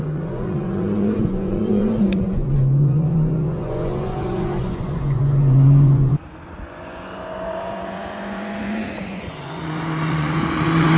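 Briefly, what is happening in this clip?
Fiat Uno Turbo i.e.'s turbocharged four-cylinder petrol engine under full-throttle acceleration from a standing start, heard from the cabin, its pitch climbing and dropping back at two upshifts.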